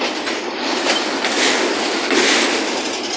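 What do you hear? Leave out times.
Freight train of covered hopper wagons rolling past, steel wheels on the rails making a steady rumble with sharp clicks and knocks scattered throughout.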